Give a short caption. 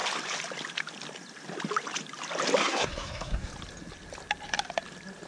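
Shallow lake water sloshing and splashing in uneven bursts around rubber boots as a person wades at the shore edge beside a canoe.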